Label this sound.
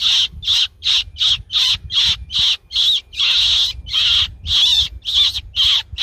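fox call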